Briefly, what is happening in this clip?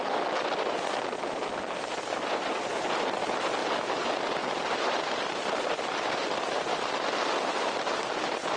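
Wind buffeting the microphone over the rush of choppy water and spray, steady throughout.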